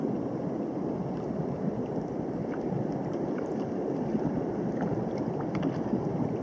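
Sea water lapping and sloshing, with wind on the microphone: a steady, even wash of sound that grows a little louder near the end.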